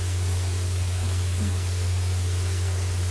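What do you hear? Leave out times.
Steady electrical hum and constant hiss from a poor-quality microphone.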